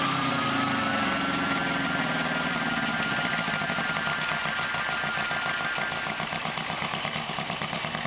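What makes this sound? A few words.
motorcycle engine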